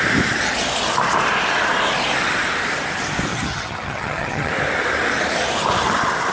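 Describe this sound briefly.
Electric drive motor and gears of an RC4WD Beast 2 6x6 RC truck whirring in spells that rise and fall as it is driven, with its plastic plow blade scraping and shoving snow across pavement. A few louder knocks stand out.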